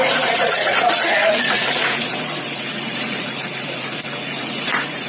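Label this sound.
frying oil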